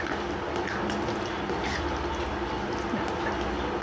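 A spoon stirring a thick pumpkin and cowpea curry in a pan, with scattered light clicks and scrapes of the spoon against the pan over a steady background hiss.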